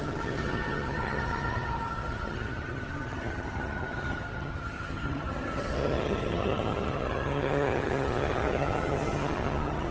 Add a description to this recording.
opening day, broom ballet (Besenballett) preparing for performance, room near entrance, sounds of an exhibition, people passing by, ambience, (Sony PCM D50, Primo EM272)